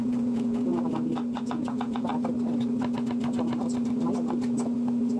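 Kitchen knife slicing a green bell pepper into strips on a wooden cutting board: quick, repeated taps of the blade on the board, several a second, over a steady low hum.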